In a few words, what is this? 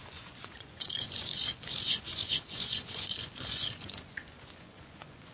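cicada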